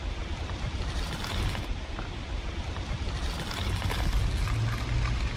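StadtRAD Hamburg rental bicycle setting off and rolling over a gravel path. Its tyres give a steady crunching hiss, broken by a few short clicks, over a low rumble.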